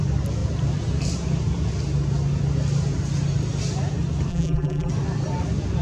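A steady low motor-like hum, as of a vehicle engine running, with a few faint, brief hissy sounds higher up.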